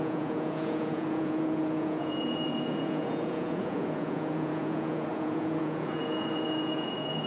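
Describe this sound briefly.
Alstom NS16 metro train standing at the platform, its equipment giving a steady hum of several low tones.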